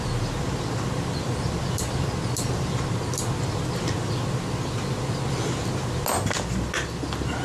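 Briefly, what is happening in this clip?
Small metal clicks of fine tweezers working among the levers of a Synchro-Compur leaf shutter: three faint ticks.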